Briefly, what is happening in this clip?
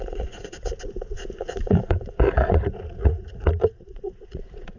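Muffled water movement and gurgling.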